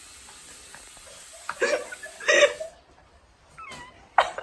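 Two short meow-like calls, then a brief squeak and a few loud sharp sounds near the end.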